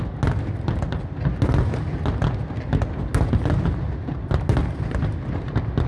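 Aerial fireworks display: a dense, irregular run of sharp bangs from bursting shells, several a second, over a continuous low rumble.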